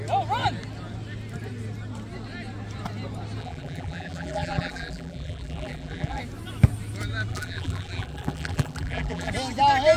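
Players' distant shouts and calls on a grass soccer pitch over a steady low hum, with a few sharp thuds of a soccer ball being kicked, the loudest about six and a half seconds in.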